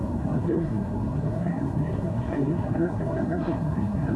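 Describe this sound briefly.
Indistinct voices over a steady background rumble, from an old audio cassette recording. It is muffled.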